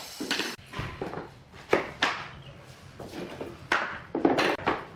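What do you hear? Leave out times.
Claw hammer tapping a bamboo skirting board into place along the wall.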